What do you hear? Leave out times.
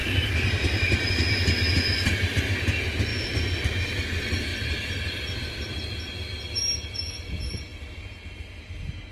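A passenger train's coaches rolling past on the next track, with steady wheel-on-rail noise, fading as the last coach draws away.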